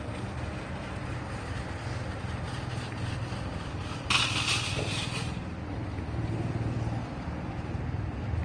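Outdoor parking-lot noise: a steady low rumble with a hiss over it, and a brief louder hissing burst about four seconds in.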